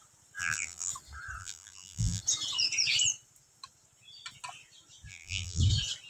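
Small birds chirping in short, scattered calls, busiest around the middle, with a couple of dull thumps.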